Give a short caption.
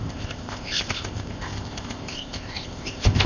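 Sulphur-crested cockatoo feeding from a plastic cup of sunflower seeds, its beak rattling through the seeds and cracking them in irregular clicks and rustles.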